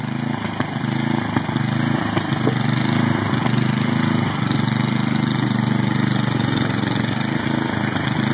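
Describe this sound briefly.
A small engine running steadily in the background.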